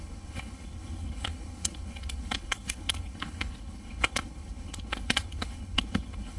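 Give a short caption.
Wood campfire crackling, with irregular sharp pops and snaps of varying loudness throughout.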